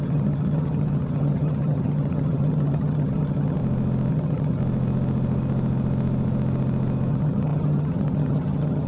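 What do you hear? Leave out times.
Mercedes-Benz Citaro Facelift city bus engine idling steadily while the bus stands at a stop.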